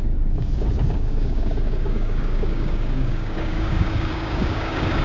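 Moving vehicle heard from inside the cabin: engine and road rumble with wind through the open side window. A steady hum comes in about halfway, and a rushing hiss grows toward the end.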